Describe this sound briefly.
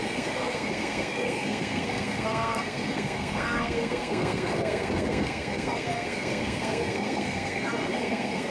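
Drax biomass hopper wagons rolling past in a long freight train, their wheels running on the rails in a steady, unbroken rumble with a thin steady high ring over it.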